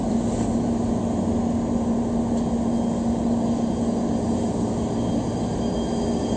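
JR Shikoku 7200 series electric train starting to pull away from a station platform: a steady low hum, with faint high steady whine tones joining near the end as it gets under way.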